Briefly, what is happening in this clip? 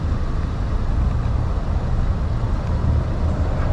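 Riding a Talaria Sting R MX4 electric dirt bike: a steady low rumble of wind and road noise.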